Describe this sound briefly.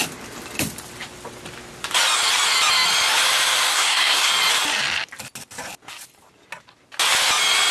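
Magnetic drill turning a high-speed steel annular cutter through 1-inch stainless steel plate: a steady cutting noise in several stretches, broken by short near-silent gaps.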